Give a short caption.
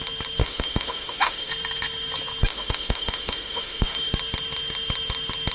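TIG welding stainless steel, tacking a washer onto a bolt at 160 amps.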